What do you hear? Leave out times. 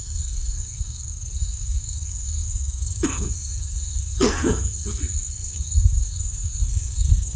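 Steady high-pitched chorus of crickets over a low wind rumble on the microphone.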